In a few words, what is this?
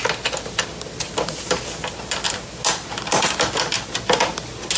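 screw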